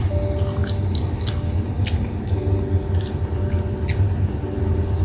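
Fingers mixing biryani rice and pulling apart soft goat meat on a steel plate: small wet squishes and scattered light clicks, over a steady low hum.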